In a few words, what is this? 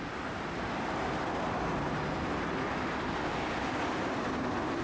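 motorcycle engine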